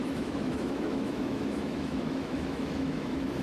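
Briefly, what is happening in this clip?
SBB ETR 610 electric tilting train rolling slowly past along the platform, a steady rumble and hum of wheels and traction.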